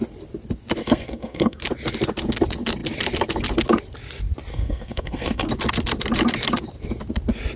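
Rapid light clicking and ticking of a screwdriver turning screws and of small metal parts being handled on a lawn mower's self-propelled drive bracket, with one sharper click about three and a half seconds in. The clicking stops about six and a half seconds in.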